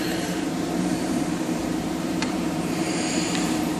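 Steady low hum and room noise with one faint click a little past the middle.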